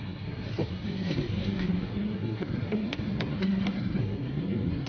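A steady low mechanical hum, with a few short sharp clicks and cracks of boiled eggshells being broken apart by hand.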